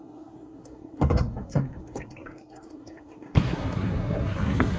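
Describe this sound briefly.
Hot water poured slowly from a kettle into a pour-over coffee filter, faint under a steady hum.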